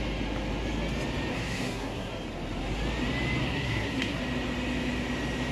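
Steady rumbling, rushing noise of a fire engine's pump running while a fire hose sprays water, with a brief dip about two and a half seconds in.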